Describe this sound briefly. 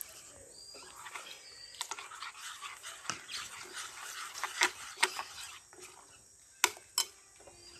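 Birds chirping and calling, many short chirps and small warbling notes, over a steady high-pitched hum. Scattered sharp clicks and knocks sound now and then, a few of them louder than the birdsong.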